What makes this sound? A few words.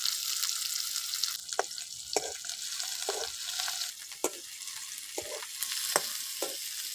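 frying onions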